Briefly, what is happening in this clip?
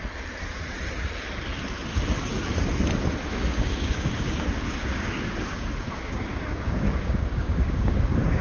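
Wind buffeting the microphone over the hiss of traffic passing on a wet road, with a few swells as vehicles go by.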